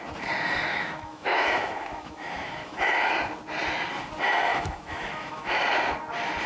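A woman breathing hard from the exertion of weighted squats, with heavy, audible breaths about every second and a half.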